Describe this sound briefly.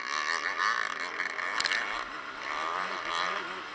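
Yamaha WR250F four-stroke single-cylinder dirt bike engine revving up and falling back repeatedly as it is ridden hard round a motocross track, heard from the rider's own action camera.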